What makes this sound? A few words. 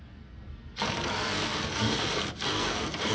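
power tool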